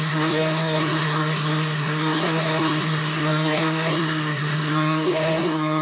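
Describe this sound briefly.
Countertop blender running without a break, blending a thick paste.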